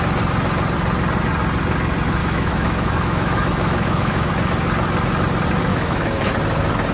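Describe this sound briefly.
Compact tractor engine idling steadily, with a few sharp metallic clinks from a chain and steel T-posts being handled at the front loader.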